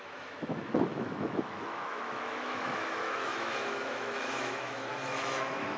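Race cars circulating on the track, engines running at speed and swelling as they pass, with several pitched engine notes at once. A few brief loud bumps of noise come about half a second in.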